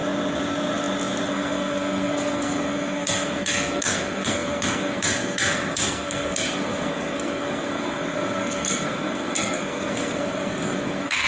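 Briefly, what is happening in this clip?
Blacksmith's hand hammer striking a red-hot axe head on an anvil. A few scattered blows come first.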